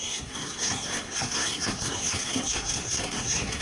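A rotating kiddie car ride's mechanism running: a steady high squeal with a fast run of metallic clicks, about four a second, getting stronger about a second in.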